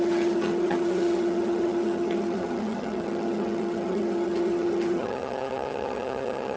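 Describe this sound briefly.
Brushless rear hub motor of an I-MAX Pro S electric scooter running at no load with the wheel spinning in the air, giving a steady electric whine.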